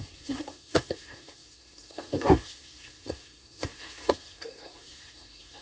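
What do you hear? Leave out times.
Scattered faint knocks and thuds of peeled wooden poles being handled, bumping against each other and the ground, at irregular intervals.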